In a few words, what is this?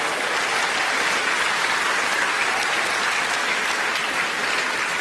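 audience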